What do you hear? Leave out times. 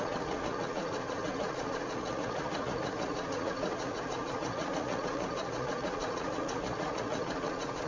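Janome HC8100 computerized sewing machine running steadily while sewing a decorative pattern stitch, with the rapid even rhythm of the needle strokes over the motor hum.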